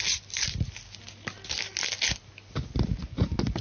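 Trading-card pack wrapper being torn open by hand, with irregular tearing and crinkling in several short bursts.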